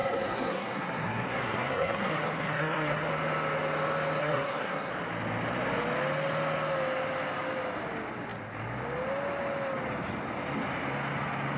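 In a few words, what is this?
tractor engine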